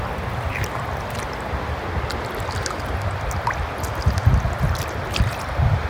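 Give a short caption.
Wind rumbling on the microphone over a faint wash of shallow water, with small scattered clicks.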